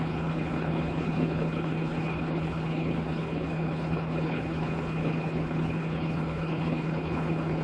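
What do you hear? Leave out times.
Skid steer engine idling steadily with a constant low hum.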